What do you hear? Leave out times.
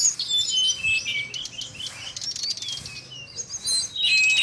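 A caged tledekan laut (mangrove blue flycatcher) singing: runs of fast, high twittering phrases with quick rising and falling notes, broken by short pauses, with little clicks and flutters among them.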